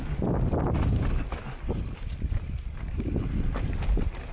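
Enduro mountain bike riding down a rough, rocky trail: tyres rumbling and crunching over rock and roots, with scattered knocks and rattles from the bike and a heavy low rumble throughout.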